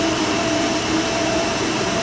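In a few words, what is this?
3D printer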